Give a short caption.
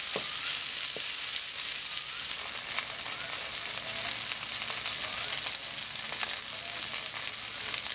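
Diced carrots, sweet corn and peppers sizzling in oil in a pan as they are stir-fried.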